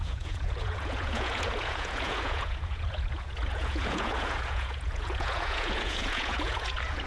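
Small waves washing onto a sandy shore, with water splashing as someone wades in shallow water and scoops it up by hand. The wash swells twice, about four and six seconds in, over a steady low rumble.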